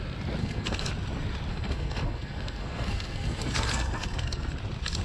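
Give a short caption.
Wind buffeting the microphone over the rumble and rattle of a cyclocross bike riding fast on rough dirt.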